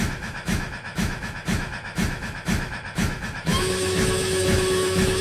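Steam locomotive chuffing in an even rhythm of about four beats a second. About two-thirds of the way through it gives way to a steady, hissing steam whistle.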